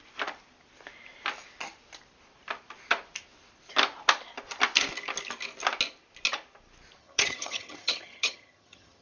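Plastic clicks and clacks from a baby highchair's toy tray as its knobs are pushed and its parrot toy is batted, with two spells of fast clattering, the second as the parrot toy spins.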